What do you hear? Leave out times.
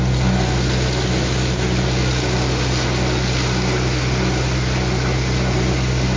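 Bucket-type multi-grain thresher running.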